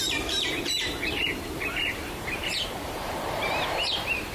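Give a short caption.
Birds singing in a dawn chorus, with many quick chirps and trills overlapping throughout.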